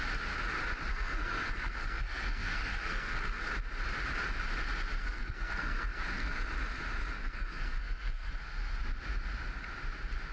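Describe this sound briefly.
Wind buffeting a head-mounted camera's microphone during a downhill ski run, with the steady hiss of skis sliding over snow.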